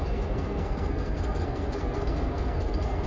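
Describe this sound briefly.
Passenger train's engines running close by: a steady, loud low rumble with a held hum that does not change.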